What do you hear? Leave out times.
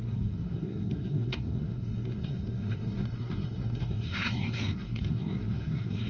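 Steady low hum throughout.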